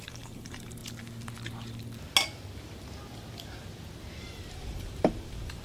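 Small dog eating a treat from a person's hand, with a low steady hum that stops about two seconds in and two sharp clicks, about two and a half and five seconds in.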